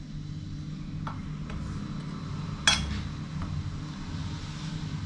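Steel spoon stirring dry gram flour in a ceramic bowl: soft scrapes and faint taps, with one sharp clink of spoon on bowl about two and a half seconds in. A steady low hum runs underneath.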